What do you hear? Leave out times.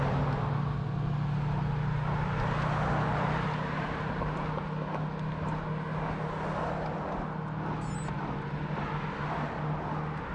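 Road traffic noise: a motor vehicle's engine drones steadily over rushing tyre and road noise.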